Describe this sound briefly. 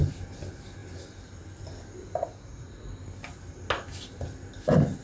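Wooden rolling pin rolling out a thin round of maida dough on a round wooden board: soft rolling and rubbing broken by irregular light knocks of wood on wood, with a few louder knocks.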